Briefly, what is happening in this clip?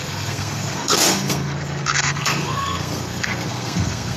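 Metal spatula stirring and scraping a thick coconut-and-milk sweet mixture in a metal kadhai.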